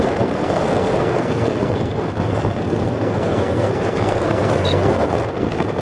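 Wind buffeting the microphone: a steady, low, loud noise.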